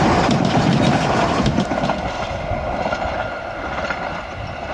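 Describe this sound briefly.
Isle of Man Railway narrow-gauge steam tank locomotive No. 8 Fenella running by with its train of coaches.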